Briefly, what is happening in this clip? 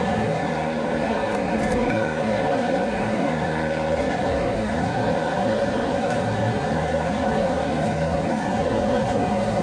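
IAE V2500 turbofan engines of an Airbus A320 running steadily during the climb, heard from inside the cabin as a loud drone of several steady tones.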